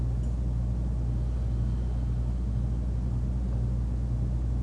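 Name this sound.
room hum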